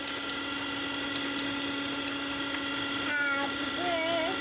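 Silvercrest electric hand mixer running at a steady speed with an even motor hum, its beaters whisking cake batter in a bowl.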